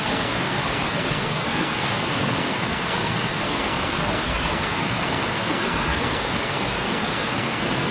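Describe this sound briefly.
Steady, even hiss with no distinct events, like rushing water or heavy recording noise.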